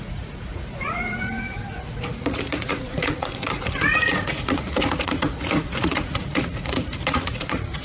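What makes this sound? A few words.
cat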